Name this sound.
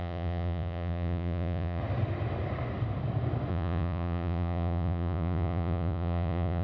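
jet engine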